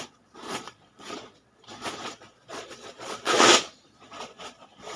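Rustling and crinkling of plastic and paper medicine packets being handled, in several short bursts, with one louder, longer rasp about three and a half seconds in.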